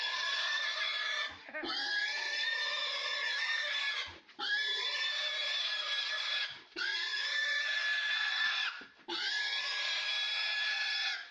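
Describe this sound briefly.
A domestic pig squealing while men hold it down.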